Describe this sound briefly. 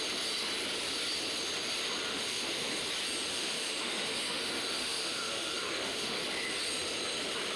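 Subway train passing overhead on a steel elevated structure: a loud, steady rumble with thin, high squealing tones from the wheels.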